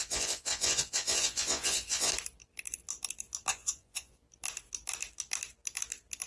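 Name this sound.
fingernail tapping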